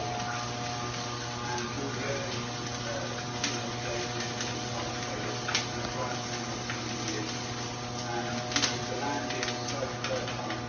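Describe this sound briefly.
Egg with minced pork and pickled radish frying in a skillet: a steady sizzle, with a few sharp taps of chopsticks against the pan scattered through it. A steady low hum runs underneath.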